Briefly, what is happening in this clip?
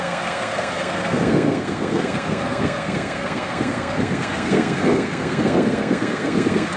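Kubota DC-105X combine harvester's diesel engine and threshing machinery running steadily under load while it harvests rice.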